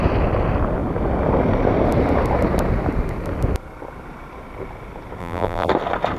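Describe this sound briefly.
Ford Ranger Raptor pickup driving close by on a dirt track.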